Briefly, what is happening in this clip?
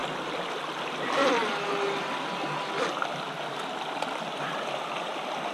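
Shallow stream running over rocks, a steady rush of water.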